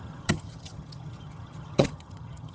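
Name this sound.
hand saw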